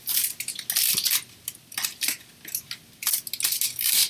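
Bottle opener's retail packaging being handled and pulled open by hand: short, irregular crinkling and rustling, with one sharp snap near the end.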